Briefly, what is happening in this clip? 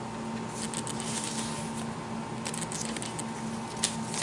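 Paper rustling in several short spells as folded puff pastry sheets are opened out and the paper between the folds is lifted and smoothed on a wooden cutting board, over a steady low hum.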